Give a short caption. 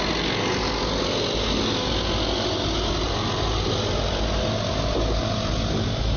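Petrol leaf blower running.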